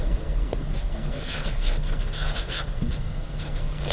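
Whiteboard marker writing on a whiteboard: a run of short, faint, scratchy strokes as a word is written.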